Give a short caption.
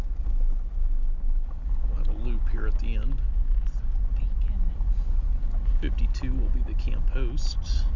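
Steady low rumble of a vehicle driving slowly along a gravel road: engine and tyre noise.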